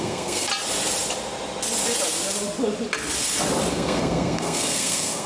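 Square steel tube being slid by hand through a tube punching machine's die, scraping with a hiss in stretches that start and stop abruptly, and a single sharp knock about three seconds in.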